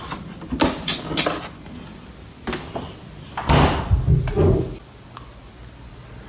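Handling noise from a plastic coffee tumbler being lifted out of a refrigerator door shelf: a few sharp clicks and knocks, then one loud thump about three and a half seconds in followed by a brief rattle, after which it goes quiet.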